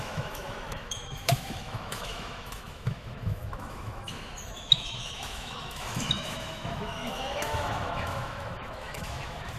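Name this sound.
badminton racket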